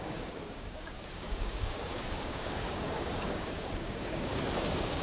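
Sea waves washing on the shore, with wind rumbling on the microphone; the hiss of the surf grows louder near the end.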